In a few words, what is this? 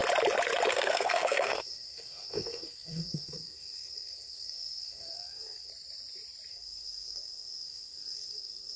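insects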